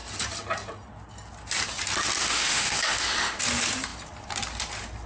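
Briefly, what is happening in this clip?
Packing wrap rustling and crinkling in irregular bursts as ceramic plates are pulled out and unwrapped by hand.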